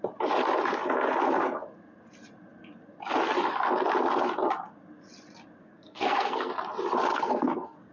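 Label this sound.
stirring food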